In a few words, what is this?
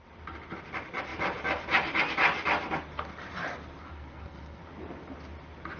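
woodworking tools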